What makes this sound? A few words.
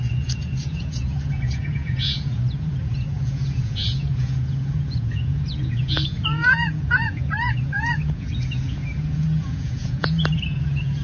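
monkey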